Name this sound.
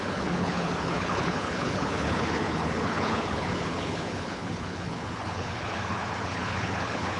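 diesel locomotive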